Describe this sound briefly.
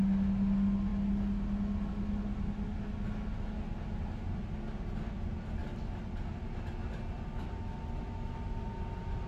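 Inside a New Routemaster diesel-electric hybrid double-decker bus on the move: a steady low drone from the drivetrain over road rumble.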